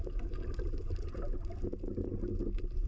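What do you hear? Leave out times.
Muffled, continuous underwater water noise picked up by a camera held below the surface as a diver swims.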